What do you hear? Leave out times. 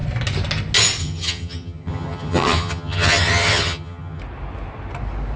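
Hyundai Grandeur XG gasoline engine idling.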